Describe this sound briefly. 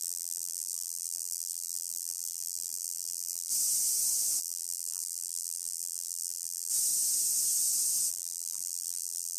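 Steady high-pitched drone of a summer insect chorus, unbroken and even throughout, with a few faint ticks underneath.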